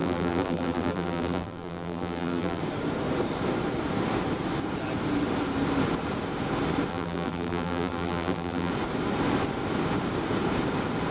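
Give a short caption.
Steady cabin noise inside the cockpit of a Cessna Citation Encore business jet as it rolls along the runway.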